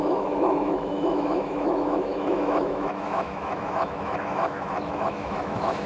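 Persistent mechanical hum carrying across the bay, steady with a faint regular pulsing and a slight drop in level about two and a half seconds in.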